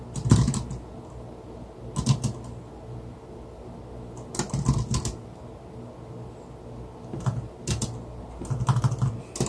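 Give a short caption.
Typing on a computer keyboard in uneven bursts.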